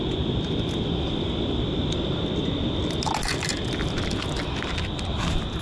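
A steady high insect trill over a low outdoor hiss. About halfway through comes a sharp click, then scattered crackling and clicking handling noise close to the microphone while a landed trout is dealt with in a rubber landing net.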